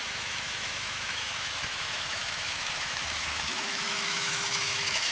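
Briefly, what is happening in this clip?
Battery-powered toy trains running on plastic track.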